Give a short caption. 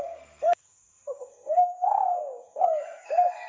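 Spotted dove (tekukur) cooing: a repeated series of phrases, each a quick run of four or five coos, about seven phrases with short pauses between them.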